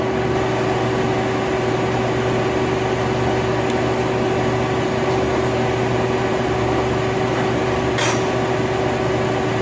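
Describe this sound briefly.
Robinair AC recovery/recharge machine running steadily.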